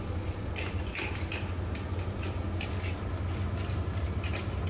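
Scattered light clicks and taps of the folding bike's metal parts as the handlebar stem is folded down and set beside the front wheel, over a steady low hum.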